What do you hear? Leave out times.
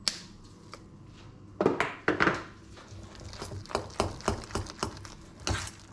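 A metal spoon stirring and beating a thick mashed-potato mixture in a stainless-steel bowl.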